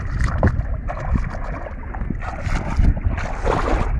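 Legs wading through knee-deep water: irregular swishing and splashing strides, with wind rumbling on the microphone.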